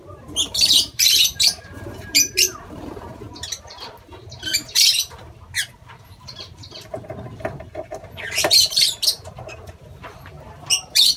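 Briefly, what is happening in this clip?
Lovebirds flapping and calling.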